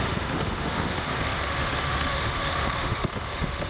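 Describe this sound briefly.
Caterpillar C10 six-cylinder diesel of a Peterbilt 357 truck idling steadily.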